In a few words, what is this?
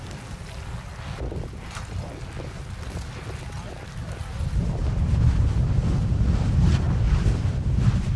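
wind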